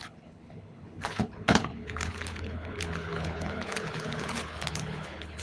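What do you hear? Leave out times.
Plastic courier mailer bag crinkling and rustling in irregular bursts as it is handled and opened by hand.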